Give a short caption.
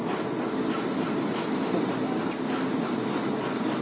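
Heavy machinery running with a steady low drone, with no hammer blow.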